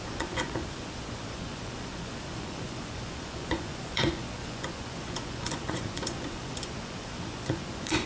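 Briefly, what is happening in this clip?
Scattered small metallic clicks and ticks from a pick lifting the pin stacks in a challenge lock cylinder while a tension wrench turns the plug counterclockwise.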